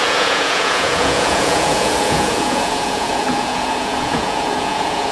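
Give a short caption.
Steam locomotive hissing steadily and loudly.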